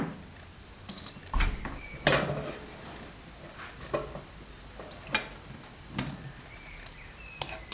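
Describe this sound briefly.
Hand tools clinking and scraping against the metal body and fittings of a JD-4 oil diffusion pump as it is dismantled: irregular sharp metallic clicks and clinks, some in quick clusters.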